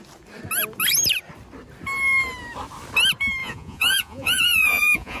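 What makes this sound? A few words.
dog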